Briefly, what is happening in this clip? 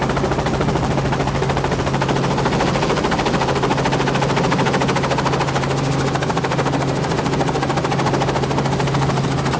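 Small helicopter's rotor and engine heard from inside the cabin during landing: a loud, steady rapid rotor chop over a steady low hum.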